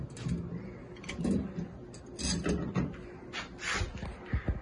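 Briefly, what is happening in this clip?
Scattered knocks and rattles as metal fan housings and their cables are handled.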